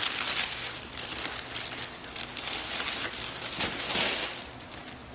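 Paper packaging crinkling and rustling as hands dig into a box to unpack a pair of sneakers, loudest about three and a half seconds in, then dying down near the end.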